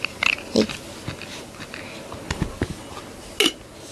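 A glass jar being handled: a single sharp tap about three and a half seconds in, then glass clinking and rattling that starts right at the end.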